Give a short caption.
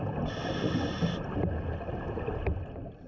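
Scuba diver breathing through a regulator underwater, about three breaths: each inhale is a hiss through the regulator, and each exhale is a low gurgling rush of bubbles.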